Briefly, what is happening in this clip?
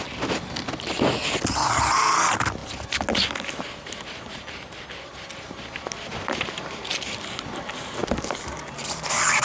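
Scattered scrapes, clicks and knocks of handwork on an asphalt-shingle roof, as metal flashing and aluminium mount brackets are handled against the shingles and a caulking gun of roofing cement is worked.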